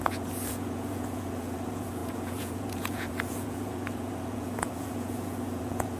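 Frog-shaped pop-it fidget toy being pressed with a finger: a few soft, sharp pops at irregular intervals over a steady low hum.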